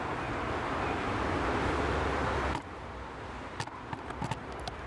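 Motorway traffic noise, a rushing roar that swells as vehicles pass, then cuts off abruptly about halfway through. A quieter background follows, with scattered faint clicks.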